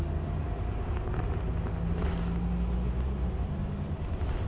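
Scania K280UB city bus heard from inside the passenger cabin while driving: a steady low diesel engine hum, its pitch shifting briefly about two seconds in, with a few faint high ticks from the cabin.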